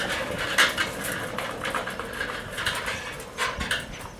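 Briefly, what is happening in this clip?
Tembo 4x4 e-LV electric pickup driven up aluminium loading ramps into a steel shipping container: a series of clanks and knocks as the tyres load the ramps and the vehicle enters the container, over a steady noisy background.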